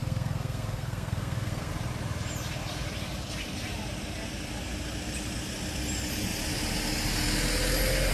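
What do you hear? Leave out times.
Motor vehicles passing on a road: a steady low traffic rumble.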